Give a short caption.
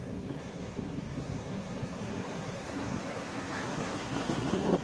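Ocean surf breaking and foamy water washing through the shallows, a steady rush with wind on the microphone.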